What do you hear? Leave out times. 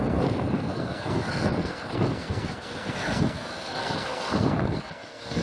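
Police helicopter lifting off and flying away, its rotor and turbine noise loud and close.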